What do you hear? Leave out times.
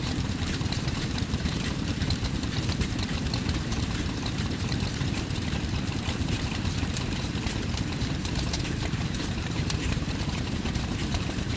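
Houston, Stanwood & Gamble horizontal steam engine, from around 1920, running steadily under steam.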